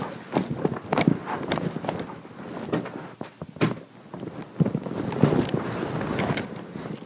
Ames, IA, USA - Backpack going to class
23 September, 11:57